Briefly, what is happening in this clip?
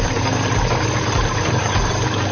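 Electric mixer with a safety cover running steadily, its motor humming as it beats chocolate soufflé batter while eggs are added.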